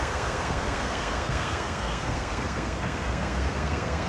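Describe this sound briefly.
Steady rushing of river water, with a low rumble of traffic or wind underneath and a few faint chirps.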